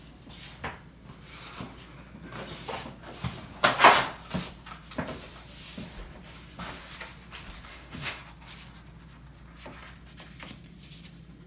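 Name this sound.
paper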